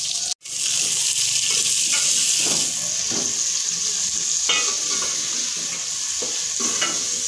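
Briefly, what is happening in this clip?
Sliced capsicum and onion sizzling steadily in hot oil in a metal pot, with a steel ladle scraping and clinking against the pot as the vegetables are stirred.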